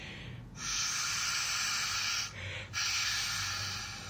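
Breath blown twice into an oboe with its double reed removed: two long, airy hisses of rushing air, each about a second and a half, with no note sounding, because without the reed the oboe cannot make a tone.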